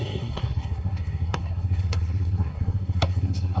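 A large knife chopping fish on a wooden log block: a few sharp knocks, unevenly spaced, over a steady low drone.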